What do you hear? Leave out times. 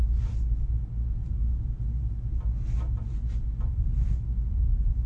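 A steady low rumble, with scattered crinkles and clicks of split plastic wire loom being worked onto a wiring harness by hand.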